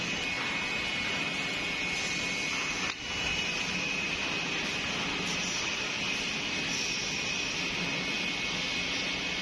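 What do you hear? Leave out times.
Ten-head CNC mortising machine running, its router spindles cutting mortises in wooden parts: a steady mix of cutting noise and spindle whine.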